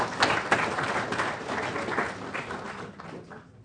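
Audience applauding, a dense patter of many hands clapping that thins out and fades away about three and a half seconds in.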